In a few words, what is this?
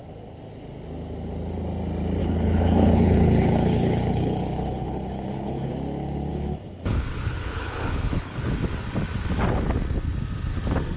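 motorcycle engine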